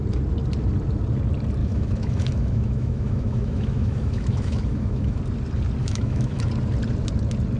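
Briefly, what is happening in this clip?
A boat's outboard engine running at idle: a steady low rumble, with scattered faint clicks over it.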